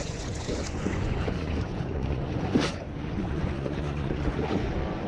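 Wind buffeting the microphone and river water washing against a boat's hull, with one brief sharp noise about two and a half seconds in.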